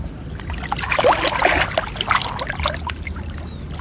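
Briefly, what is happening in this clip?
Hands splashing and sloshing in shallow muddy water while groping for fish, in irregular bursts.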